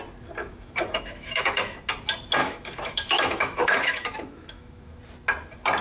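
Steel spanner wrench clicking and scraping against the adjuster ring of a Kawasaki Teryx4 front coil-over shock as it is fitted and worked, in quick clusters of metallic clicks for the first few seconds, then two sharp clicks near the end.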